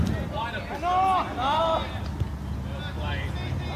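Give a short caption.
Voices shouting calls across a soccer pitch during play.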